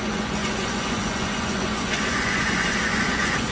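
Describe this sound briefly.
Centre lathe starting up: a low hum.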